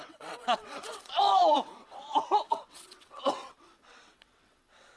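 Young men laughing and gasping just after one is hit by a snowball, with a loud shout of "Oh!" about one and a half seconds in. It dies away after about four seconds.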